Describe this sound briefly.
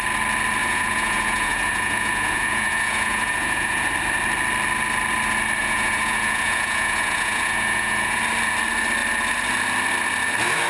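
Sand drag Jeep's racing engine running loud and steady, picked up by an onboard camera.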